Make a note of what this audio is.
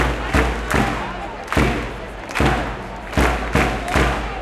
11 setembre 2021 in inde independencia amb bombo de fons
independencia, setembre, de, inde, 11, fons, street, barcelona, bombo, 2021, amb